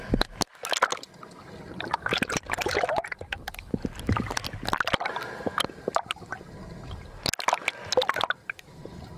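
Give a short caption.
Water sloshing and gurgling around a diving camera during a spearfishing dive, with many short clicks and knocks throughout.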